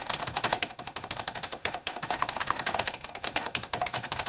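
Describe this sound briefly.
Fast, continuous typing on a computer keyboard.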